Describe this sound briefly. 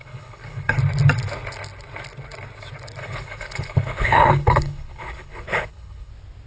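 Handling noise from a GoPro carried on foot through snow: irregular bursts of scraping and crunching from footsteps in snow and clothing or branches rubbing past the camera.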